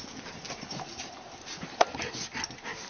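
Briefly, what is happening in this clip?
A Rottweiler and a beagle puppy play-wrestling, with dog panting and scuffling and irregular short knocks and scuffs throughout.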